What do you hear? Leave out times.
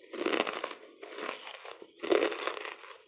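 Lumps of charcoal being bitten and chewed close to the microphone.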